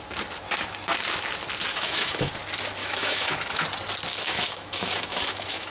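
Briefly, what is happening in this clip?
Clear plastic bag crinkling and rustling as it is handled and the instruction manual is slid out of it.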